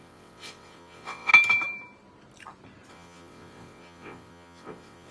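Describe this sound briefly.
A person chewing a mouthful of rice eaten by hand, with faint scattered mouth and finger clicks.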